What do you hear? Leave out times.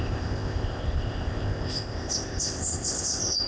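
Wild birds calling.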